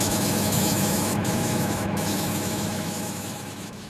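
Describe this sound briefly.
Sandpaper held by hand against a jackfruit-wood vase spinning on a wood lathe.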